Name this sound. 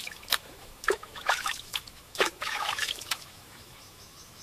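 water splashing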